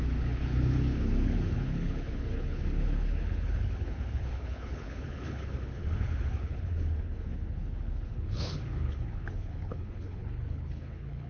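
Low engine rumble of a motor vehicle passing close by, swelling and fading over several seconds, with a short hiss about eight and a half seconds in.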